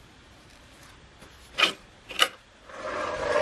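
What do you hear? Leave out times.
Plastic parts of a string trimmer and its line spool being handled.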